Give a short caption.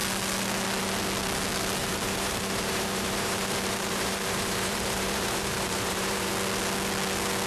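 Light aircraft engine droning steadily in cruise flight, with one unchanging pitch. Wind rushes over the microphone, its hiss stepping louder and softer a few times.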